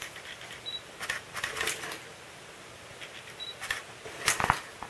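Scattered light clicks and rattles as a cat paws at and shoves a striped board over an electric cat toy's string, with a louder knock about four and a half seconds in. Two short high beeps sound in between.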